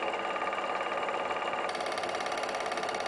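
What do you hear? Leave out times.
8 mm film projector running steadily, a continuous mechanical whir with a fine rapid rattle.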